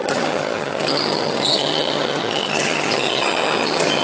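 Handball being bounced and passed on a wooden sports-hall court, with players' shoes squeaking sharply on the floor several times and footfalls as they run.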